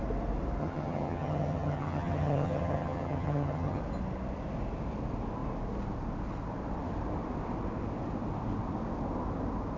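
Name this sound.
vehicle engine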